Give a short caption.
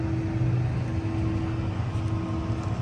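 Steady engine drone with a constant hum, unbroken throughout.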